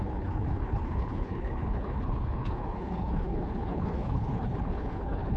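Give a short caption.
Racing kart engine running hard on track, its whine climbing and falling with engine speed as the kart accelerates and slows.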